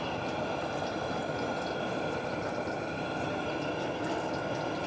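Propane burner of a Loco turkey fryer running with a steady rushing hiss as it heats the pot of frying oil.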